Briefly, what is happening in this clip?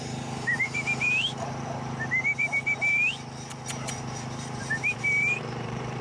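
A man whistling repeatedly to call the shelter dogs.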